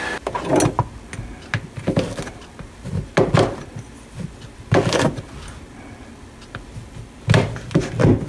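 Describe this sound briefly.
Knife slicing shiitake mushrooms on a plastic cutting board, each cut ending in an irregular knock on the board.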